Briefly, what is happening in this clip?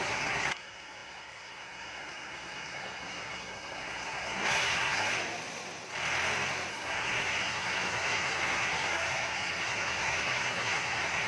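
Diesel engine of a Mahindra 4025 tractor running at a steady idle.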